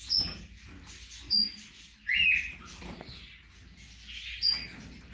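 Small cage finches chirping: three short, sharp, high-pitched chirps spread through, and a lower squeaky call about two seconds in.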